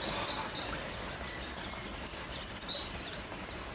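A small bird singing high, rapidly repeated notes, several a second, in three short runs.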